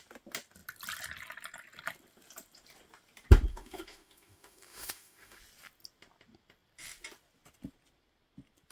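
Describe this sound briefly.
Water trickling and dripping into a small plastic potion cup.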